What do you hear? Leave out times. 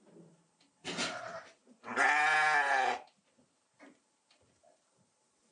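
Ewes bleating at feeding time, calling for grain.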